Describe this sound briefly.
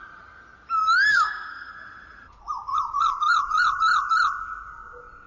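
Bird's whistled call.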